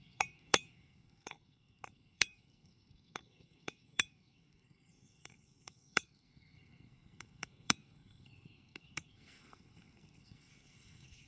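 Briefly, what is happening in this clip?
A heavy knife blade tapped against the shell of an ostrich egg, making sharp clinks with a short metallic ring.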